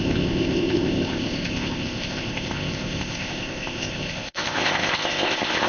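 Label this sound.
engine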